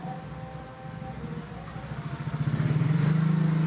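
A motorcycle engine running with a fast, even pulse, growing louder in the second half.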